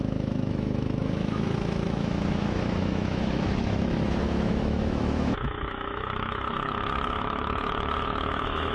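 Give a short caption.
Rental go-kart engine running under throttle, its pitch rising and falling as the kart laps the track.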